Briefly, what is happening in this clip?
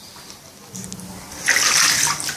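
Bare feet wading through shallow floodwater on a tiled floor: a run of irregular sloshing, splashing steps with a couple of short pauses.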